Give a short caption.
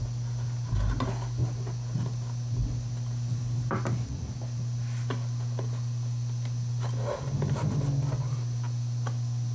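Metal curtain track sections and fittings being handled and slid together on a wooden bench.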